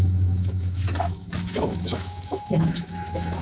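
Flatbread frying in an oiled nonstick pan, the oil sizzling while a spoon scrapes and taps over the bread and pan, over a steady low hum.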